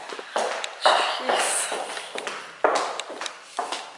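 Footsteps and rustling of clothing against the microphone, with a few sharp knocks.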